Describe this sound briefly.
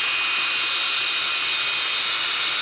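Electric drill running steadily with a high whine as its long bit bores into concrete.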